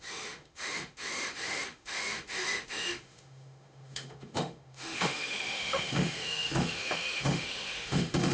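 Power drill spun up in a string of short bursts, then run in longer stretches with its whine wavering, with a few knocks between runs.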